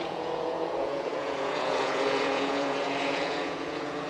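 Single-seater race car engine running at speed on track, a steady drone.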